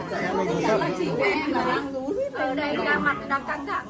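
People talking: indistinct, overlapping chatter of several voices.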